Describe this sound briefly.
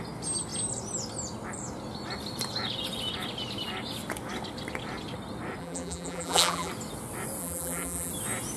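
A carp rod being cast.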